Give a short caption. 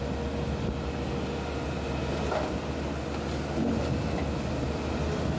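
Bobcat skid-steer loader's diesel engine running steadily as the machine works, lifting and carrying a bucket of dirt.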